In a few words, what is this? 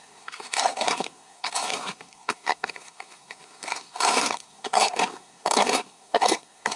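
pick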